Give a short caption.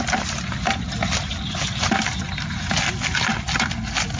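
A cylindrical wire-mesh crab trap is shaken over a plastic bucket as crabs drop out into it, making irregular sharp clicks, knocks and rattles.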